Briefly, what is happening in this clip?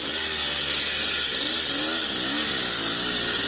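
Yamaha two-stroke twinshock motocross bike engine recorded on board, revving up and down hard under race riding.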